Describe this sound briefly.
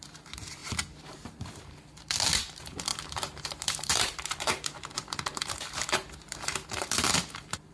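Clear plastic cellophane wrapping crinkling and tearing as a pack of mini loose-leaf paper is unwrapped by hand. It comes in irregular bursts.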